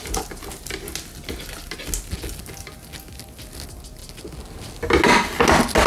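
Silicone spatula scraping thick chickpea paste down the sides of a plastic food processor bowl: light scrapes at first, then a run of louder scrapes and taps against the bowl about four and a half seconds in.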